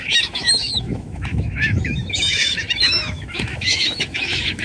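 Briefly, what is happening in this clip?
A flock of ring-billed and herring gulls calling over one another as they feed on the ground, with wings flapping as birds take off and land.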